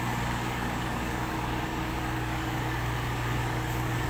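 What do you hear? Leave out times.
Heavy diesel engines of tipper trucks and an asphalt paving machine running steadily, a deep, even drone with clear engine tones.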